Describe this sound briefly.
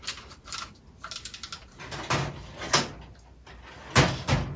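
Hand tools clicking and knocking on metal while working on a car engine's new belt tensioner, with ratchet clicking as its two mounting bolts are tightened. The clicks come irregularly.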